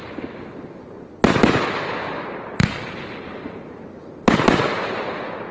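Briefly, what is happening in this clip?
Pyro Demon Fireworks 'Witching Hour' 500-gram firework cake firing.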